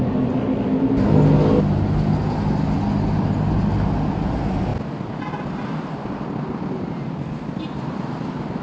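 Road traffic on a busy multi-lane avenue: a steady rush of passing vehicles, with a brief steady tone about a second in. It gets a little quieter about four and a half seconds in.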